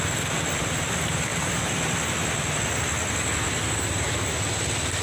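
A steady, even rushing noise, strongest low down, with a thin, continuous, high-pitched insect drone held above it.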